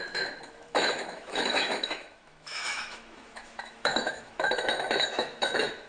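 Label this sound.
ceramic pots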